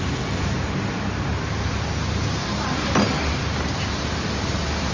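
Steady low background rumble, with a single sharp knock about three seconds in as the opened angle grinder housing is set down on a plastic tool case.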